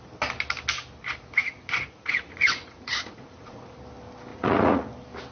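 A miniature circuit breaker and screwdriver being handled on a bench: a run of about ten small clicks and scrapes, then one loud thump near the end.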